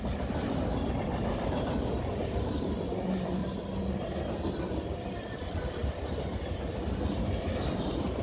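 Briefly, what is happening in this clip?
Freight cars of a mixed freight train (autoracks, boxcars, covered hoppers) passing close at speed: a steady rumble with rhythmic clatter of steel wheels over rail joints, and a thin wheel squeal at times.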